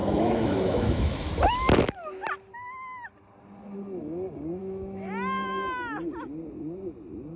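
Water spray blasting onto the camera for about two seconds and cutting off suddenly. Then a Kawasaki X2 stand-up jet ski's two-stroke engine revs up and down, with two high whines that rise and fall in pitch, the second about a second long.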